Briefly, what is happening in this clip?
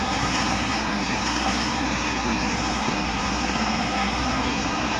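Farm tractor engine running steadily under load as it drives a rotary tiller and bed-former through loose soil.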